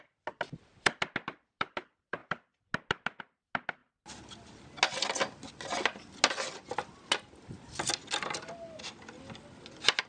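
Sharp taps and knocks of wood on wood while two glued wooden slabs are handled. From about four seconds in, a steady background noise comes up with more knocks and clattering as the glued panel is set down on a wooden table and a steel bar clamp is fitted across it.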